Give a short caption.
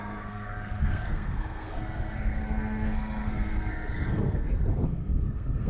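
Radio-controlled model aerobatic airplane's engine and propeller droning at a steady pitch as it flies overhead.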